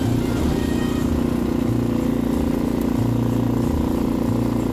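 An engine running steadily at an even speed, with a constant low drone and an uneven rumble beneath it.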